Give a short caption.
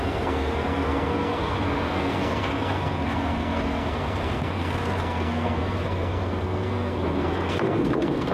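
Diesel engines of a Liebherr R950 SME crawler excavator and a Volvo articulated dump truck running steadily with a low drone.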